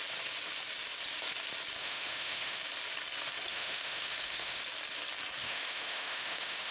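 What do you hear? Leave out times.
Sliced onions sizzling in hot oil in a nonstick pan, stirred now and then with a silicone spatula.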